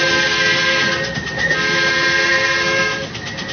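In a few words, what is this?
train whistle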